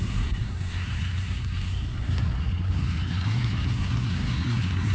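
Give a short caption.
John Deere tractor engine idling steadily, a low even hum, with hay rustling and tearing as a bison feeds at the bale right by the microphone.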